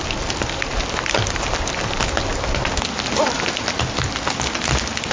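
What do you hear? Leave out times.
Metal tent poles clinking and knocking as they are handled and slotted together.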